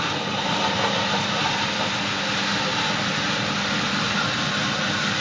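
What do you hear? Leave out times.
Miele W 5873 Edition 111 front-loading washing machine in its final spin.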